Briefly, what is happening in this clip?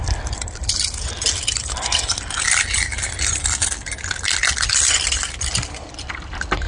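A ring of metal keys jangling and clinking as keys are handled and tried in a deadbolt lock, with many small irregular clinks over a low rumble.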